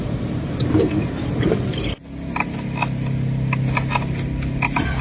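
Car cabin while driving: a low rumble with scattered light clicks and rattles, which drops out abruptly about two seconds in and comes back as a steadier low engine hum with frequent sharp ticks and rattles.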